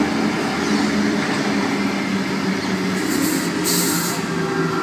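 Sydney Trains Tangara electric multiple unit arriving at a platform: steady rolling noise with a low hum. A brief hiss comes about three seconds in.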